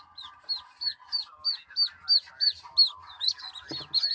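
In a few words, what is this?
duckling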